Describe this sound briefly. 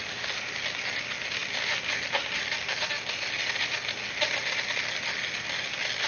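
Electric fabric shaver running over a bouclé couch: its small motor whirs while the spinning blades crackle steadily as they cut pilled fuzz and stray fibres from the nubbly fabric.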